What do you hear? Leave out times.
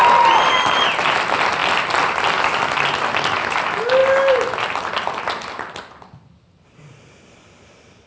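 Audience applauding.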